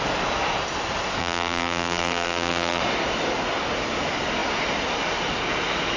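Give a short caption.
Boeing 737-800 freighter's CFM56 turbofan engines at takeoff thrust during the takeoff roll: a loud, steady jet rumble.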